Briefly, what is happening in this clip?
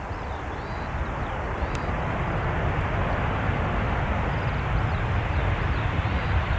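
Boeing 737 jet engines heard during landing and rollout.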